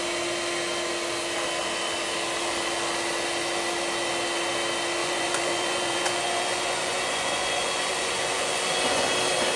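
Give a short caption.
Small handheld electric whisk running steadily, its whisk spinning in a mug of instant coffee, sugar and hot water, whipping it into foam.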